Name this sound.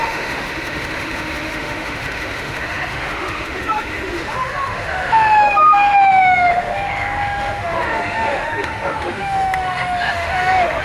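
siren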